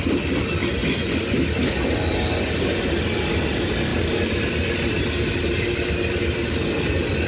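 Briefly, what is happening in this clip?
Empty covered hopper cars of a freight grain train rolling past close by.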